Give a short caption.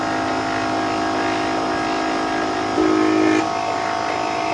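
MakerBot Thing-O-Matic 3D printer at work: its stepper motors whine in several tones as the extruder head and build platform move, the pitch sliding up and down and changing with every move, with short steady stretches in between.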